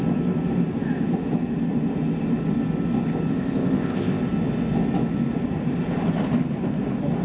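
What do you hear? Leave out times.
Inside a moving Seoul Subway Line 2 train car: steady running rumble with a faint whine above it and a couple of light clicks from the track.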